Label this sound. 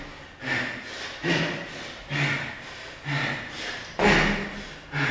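breathing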